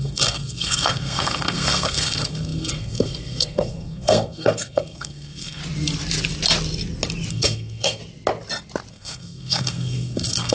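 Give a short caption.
Large curved knife working whole fish on a round wooden chopping block: sharp, irregular knocks of the blade against the wood, with stretches of rasping scraping along the fish between them.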